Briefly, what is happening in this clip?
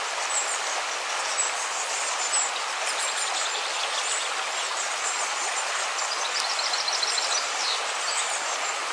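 Steady rushing of running water, like a stream, with short high trilling chirps now and then.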